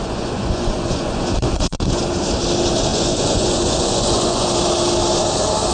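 Car driving at road speed: steady tyre and wind noise with an even hum. The sound cuts out briefly twice about two seconds in.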